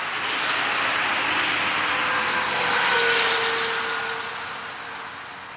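A vehicle passing by: a rushing noise that swells, peaks a little past the middle and fades away.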